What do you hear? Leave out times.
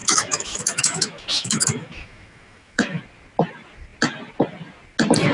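Typing on a computer keyboard.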